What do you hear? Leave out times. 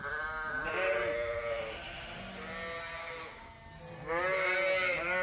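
A flock of ewes bleating over and over as a herding dog moves them, the wavering calls often overlapping.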